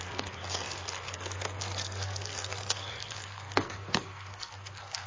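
Plastic snack packet crinkling as it is handled and opened, with two sharp clicks close together about four seconds in.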